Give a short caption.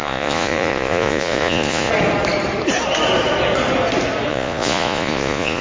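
Badminton rackets striking a shuttlecock during doubles rallies: sharp cracks at irregular intervals, echoing in a large sports hall, over a background of players' voices.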